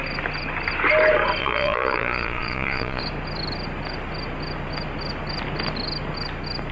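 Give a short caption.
Night-time ambience of crickets chirping steadily in rapid, even pulses.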